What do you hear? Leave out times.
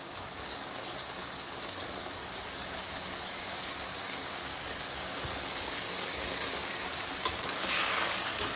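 Ilocos longganisa sausages sizzling in oil in a metal wok, the sizzle growing steadily louder.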